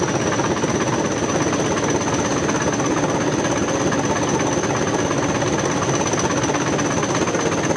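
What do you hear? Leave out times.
Class 20 diesel locomotive's English Electric eight-cylinder turbocharged engine working hard with the train on the move, a steady heavy rumble over the run of the wheels.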